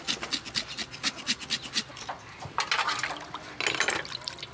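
A knife scraping the skin of a whole raw chicken in an aluminium basin, in quick rasping strokes several times a second. A few louder scrapes and knocks come about three and four seconds in as the bird is handled.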